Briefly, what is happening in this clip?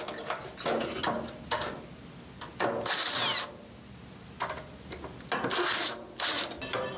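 Milwaukee M18 cordless drill running in short, irregular bursts, backing out the fasteners that hold the ballast components in a metal light-fixture housing, with knocks from the metal parts being handled.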